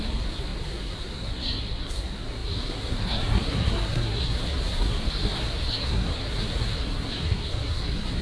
東安宮, Magong City - In the temple
In the temple, Birds singing, Wind